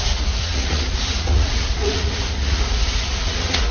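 Damp sponge float rubbing over the edges of a fresh top coat of joint compound, a soft scrubbing in repeated strokes.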